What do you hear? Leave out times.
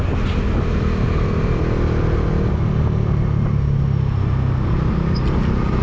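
Motorcycle engine running under way, its pitch rising and falling as the rider works the throttle, over a steady rush of wind and road noise.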